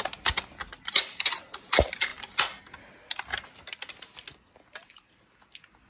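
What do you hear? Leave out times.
Irregular plastic clicks and clacks of a Nerf blaster being cocked and handled.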